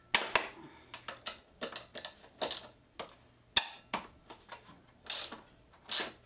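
Hand tools working on the motorcycle's frame bolts: irregular metallic clicks and scrapes, two or three a second, with one sharp click a little past the middle.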